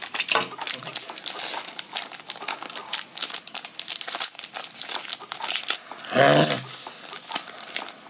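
Foil booster-pack wrapper of Pokémon trading cards crinkling as it is opened and the cards are pulled out, with many small crackles and rustles. A short voice sound stands out about six and a half seconds in.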